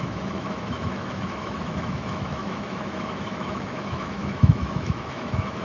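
Steady machine-like background hum with faint steady tones, and a few short low thumps about five seconds in.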